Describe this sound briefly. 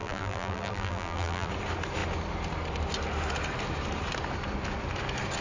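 Paper rustling and small sharp clicks as wagon labels are handled at a freight wagon's metal label holder, over a steady low hum.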